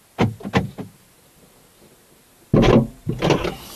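A car's rear hatch being unlatched and opened from outside: three short knocks about half a second in, then a loud clunk and a second thump about three seconds in as the tailgate swings up and outdoor sound comes in.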